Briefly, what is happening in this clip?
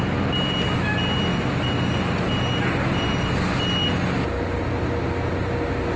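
Steady engine and traffic noise from heavy vehicles, in several short cuts.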